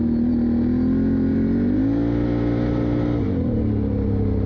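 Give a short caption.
Can-Am Renegade 1000 XMR ATV's V-twin engine running steadily under way, its pitch rising and settling a few times as the throttle changes.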